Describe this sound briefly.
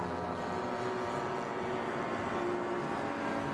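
Several radio-controlled model aeroplanes flying at once, their small propeller engines running together as a steady mix of overlapping tones at several pitches that shift slowly as the planes pass.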